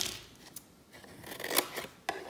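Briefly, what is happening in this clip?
Scissors cutting through thin cardboard: a long run of short, irregular snips.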